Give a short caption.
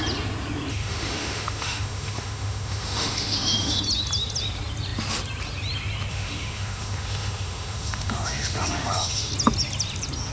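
Songbirds singing fast, trilled songs, several times over, above a steady low rumble of open-field background noise.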